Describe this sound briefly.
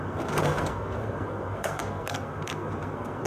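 Small hard-plastic toy cookware clicking and tapping as it is handled.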